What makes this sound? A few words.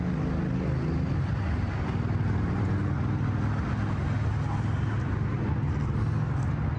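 traffic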